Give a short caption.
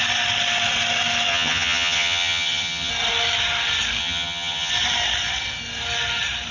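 Electric 700-size KDS radio-controlled helicopter flying low.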